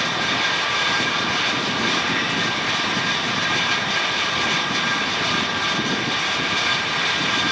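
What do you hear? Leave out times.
F-8 Crusader's turbojet running on the carrier catapult with a steady whine over a rumble.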